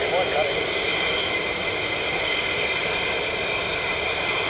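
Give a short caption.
F-15 jet engines running on the ground, a steady jet noise with a constant high-pitched turbine whine.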